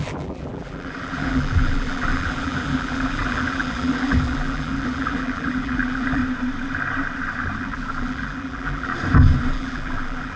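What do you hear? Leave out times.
Aboard a Pogo 30 sailing yacht under way: water and wind hiss past the hull.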